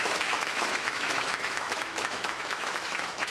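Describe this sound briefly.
Congregation applauding, the clapping starting suddenly and staying strong.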